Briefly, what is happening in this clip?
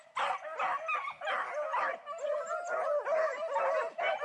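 A pack of beagles in full cry while running a rabbit: several hounds baying and barking over one another without a pause.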